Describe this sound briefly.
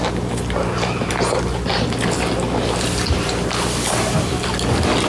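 A person biting and chewing a Whopper bacon cheeseburger close to the microphone, with many small, soft, wet mouth clicks. A faint steady low hum runs underneath.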